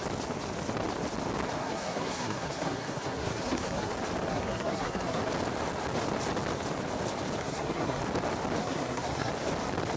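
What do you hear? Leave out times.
Steady rush of wind buffeting the microphone at an open window of a moving passenger train, over the train's continuous running rumble.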